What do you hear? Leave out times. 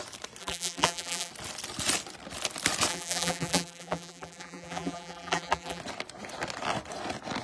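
A 2022 Bowman Chrome Mega Box of trading cards being torn open by hand.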